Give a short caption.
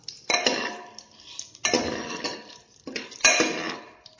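Steel ladle scraping and clinking against the inside of an aluminium pressure cooker as garlic and dried red chillies are stirred in frying oil.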